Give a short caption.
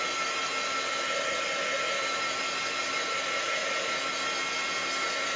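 Handheld craft heat tool blowing steadily to dry wet watercolour paint on paper.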